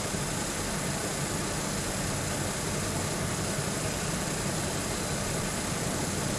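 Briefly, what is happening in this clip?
Steady low hum with an even hiss over it: background room noise picked up by the microphone, with no distinct events.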